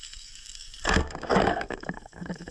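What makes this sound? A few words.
speargun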